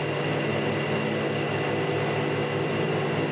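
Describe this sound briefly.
Motor of a flat-bottom aluminium boat running steadily under way, a loud even drone that does not change pitch, with a rushing hiss over it.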